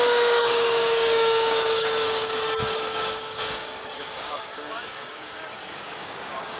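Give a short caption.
A Hobby King Sky Sword electric ducted-fan RC jet whines steadily in flight.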